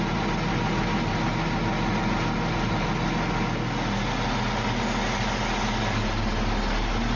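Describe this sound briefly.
Polregio SA138 diesel multiple unit at a station platform.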